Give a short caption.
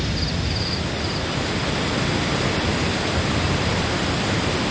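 Steady hiss of heavy rain, with a high, evenly pulsing trill over it for the first two-thirds.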